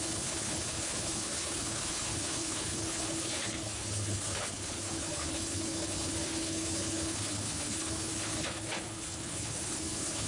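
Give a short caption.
Komatsu PC290 NLC excavator's diesel engine and hydraulics running steadily under load as its sorting grab works the wall, over the even hiss of a dust-suppression water spray.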